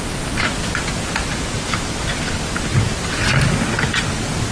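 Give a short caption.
Kittens playing with a ball in a plastic track toy: scattered light taps and clicks of paws and the ball against the plastic, with soft thumps on the floor.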